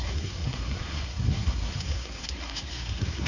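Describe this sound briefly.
Bicycle riding along a dirt track: an uneven low rumble of wind and tyres on the microphone, with scattered clicks and rattles from the bike.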